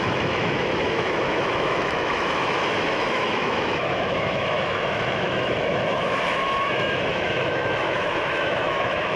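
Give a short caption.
Steady, loud jet noise from a low-flying F-35B and its F135 engine as it slows toward a hover.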